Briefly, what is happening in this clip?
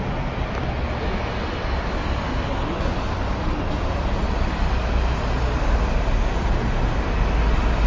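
Steady road-traffic noise from cars and vans on a busy multi-lane road, mixed with the low rumble of a jet airliner climbing away after takeoff.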